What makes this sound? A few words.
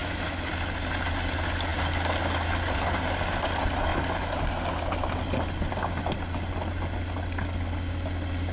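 motor grader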